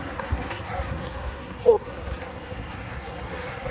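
Sea water sloshing and small waves washing around a person standing in the shallows, close to the microphone. A short breathy "whew" about two seconds in.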